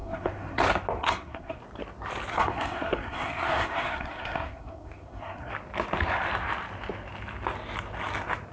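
Paper food wrapping and a cardboard takeaway box being handled: rustling and crinkling paper with a few sharp taps and clicks, the loudest a pair about half a second in.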